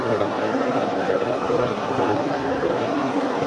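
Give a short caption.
Metal lathe running with its spindle turning a gear blank on a mandrel: a steady mechanical hum with several held tones.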